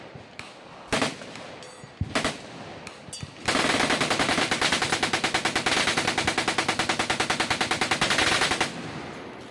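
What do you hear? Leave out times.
Full-automatic machine-gun fire from a firing line that includes an MG34 fired prone off its bipod. Scattered shots and short bursts come first.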